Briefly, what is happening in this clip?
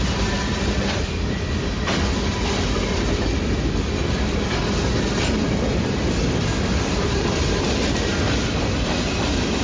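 CSX freight train's tank cars and covered hoppers rolling past: a steady rumble of steel wheels on rail, with repeated clicks as the wheels cross rail joints and a faint high wheel squeal.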